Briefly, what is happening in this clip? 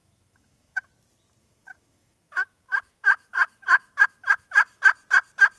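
Hand-worked friction turkey call imitating a hen: a few scattered single clucks.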